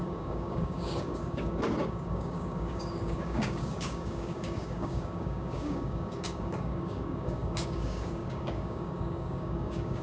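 Classroom room noise over a steady hum, with one sharp knock about one and a half seconds in and a few faint clicks after it.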